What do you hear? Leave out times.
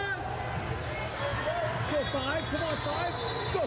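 Indoor volleyball gym ambience: continuous chatter and calls from players and spectators, with volleyballs being hit and bouncing on the court floor. A steady low hum runs underneath, and short high-pitched chirps come every so often.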